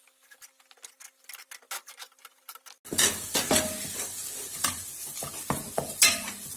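Wooden spoon stirring choux pastry dough in a metal pot on the stove, as flour is worked into hot melted butter and water. Faint clicks at first, then about two and a half seconds in louder scraping and knocks of the spoon against the pot over a sizzle of the dough cooking in the pan.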